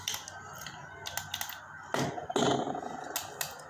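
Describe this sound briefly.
Metal padlocks clicking and knocking as they are handled and set down on a hard table top: a string of sharp clicks.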